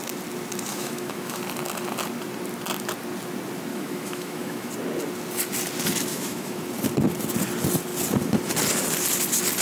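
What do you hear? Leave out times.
Dried pomegranate peel-off face mask being slowly peeled from the skin, with faint sticky crackles and small clicks.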